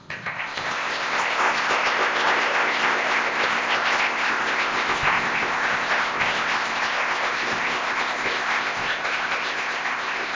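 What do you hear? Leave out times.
Audience applauding as the orchestra's last chord dies away.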